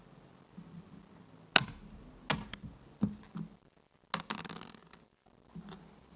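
Wooden backgammon checkers clacking down on a wooden board as they are moved by hand: a few sharp clicks about one and a half, two and a half and three seconds in, then a short clatter about four and a half seconds in.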